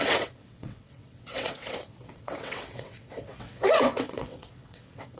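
Rustling, scraping and light knocks of small items and zippered pouches being packed back into a handbag, in a few short bursts with quiet between them. The loudest is a brief sharp scrape about three and a half seconds in.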